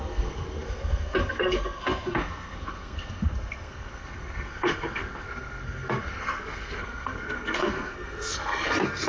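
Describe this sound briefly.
Irregular light clicks and knocks of plastic parts being handled on a drip coffee maker, about ten in all, over a low rumble of the camera being handled and carried.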